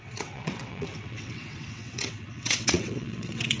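A few short, light clicks and knocks from handling packages and packing things, over a faint steady low hum.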